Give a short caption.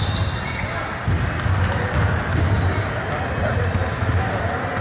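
Basketball dribbled on a hardwood gym floor.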